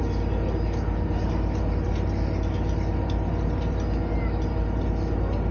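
Engine running steadily: a low, even drone with a constant hum, holding the same speed throughout.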